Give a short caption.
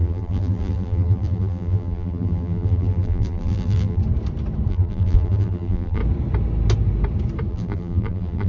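Steady low rumble of a truck's engine and tyres heard from inside the cab while driving.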